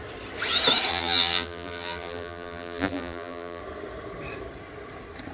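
An RC crawler's small electric motor and gears whirring for about a second, with a wavering high whine, then a single sharp click a little later.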